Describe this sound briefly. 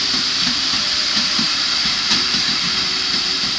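Electric freight locomotive hauling tank-container wagons passing by, wheels clacking over the rail joints under a steady hum and rumble.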